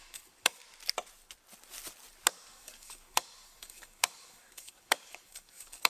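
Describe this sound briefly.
Gränsfors Bruks Small Forest Axe chopping into a felled log about 3½ inches across.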